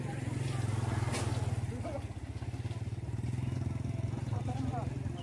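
Single-cylinder diesel engine of a trolley-mounted generator set running steadily, with a fast even low pulse. A single sharp click is heard about a second in.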